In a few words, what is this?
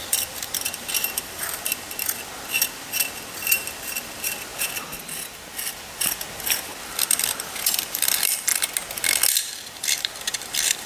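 carburetor slide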